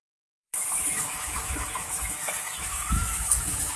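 Water running steadily through a homemade 150-litre plastic-drum external pond filter, a continuous rushing splash that starts abruptly under a second in.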